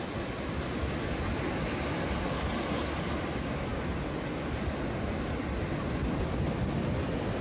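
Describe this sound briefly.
Steady rushing of Gulf surf breaking and washing up on a sandy beach.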